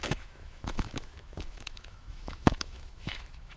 path of seasons, frozen meadow, piramida - strange whistle
Maribor, Slovenia, February 2014